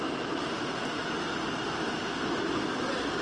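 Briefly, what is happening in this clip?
Daegu Metro Line 2 subway train running through a tunnel, heard from inside the carriage.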